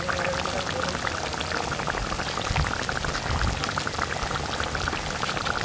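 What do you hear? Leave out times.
Thick fish curry simmering in a steel kadai, its bubbles popping in a steady crackling patter.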